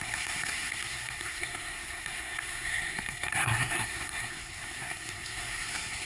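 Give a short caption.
Skis sliding through soft snow, a steady hiss that swells and fades with the turns.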